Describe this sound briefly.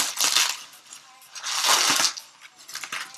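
Shipping package being cut and pulled open by hand.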